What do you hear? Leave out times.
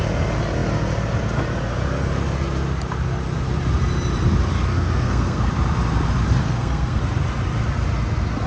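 Street traffic: motor scooters running and passing close by over a continuous low rumble of traffic.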